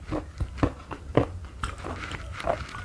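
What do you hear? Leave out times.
Close-miked chewing of slate pencil.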